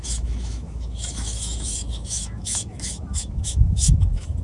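Metal Kase filter adapter ring being screwed onto a camera lens's filter thread: a run of short, dry rasping scrapes of thread on thread.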